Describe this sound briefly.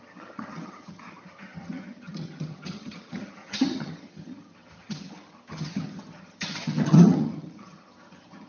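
Belgian Malinois panting as it plays with tennis balls on a tile floor, with scattered short taps and knocks.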